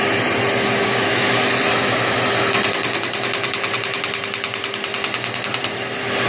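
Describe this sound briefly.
Erbium (Er:YAG) resurfacing laser firing on facial skin.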